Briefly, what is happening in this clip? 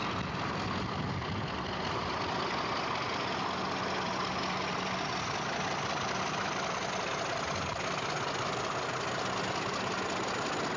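Class 50 diesel-electric locomotive (English Electric 16-cylinder engine) pulling away under power and passing close by.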